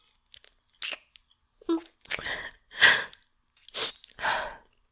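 A string of about six soft kisses and breaths from a woman close to the microphone, each a short lip smack, spaced about half a second to a second apart.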